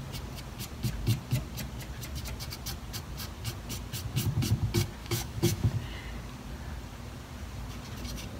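Fingers smearing paint across the painted wooden drawer front of a nightstand: faint rubbing and swiping with scattered small clicks, fullest around the middle.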